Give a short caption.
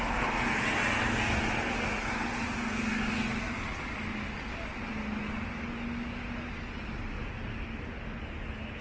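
Road traffic passing on a wet city street.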